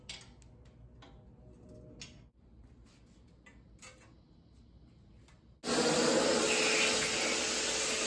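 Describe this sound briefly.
Wrench and metal parts clicking and clinking as a Delta 37-290 jointer is taken apart.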